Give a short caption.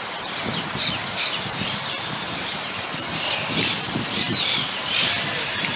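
Several small birds chirping and whistling over a steady outdoor hiss, with a faint low rumble that comes and goes.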